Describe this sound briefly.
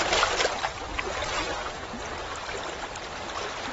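A brook babbling.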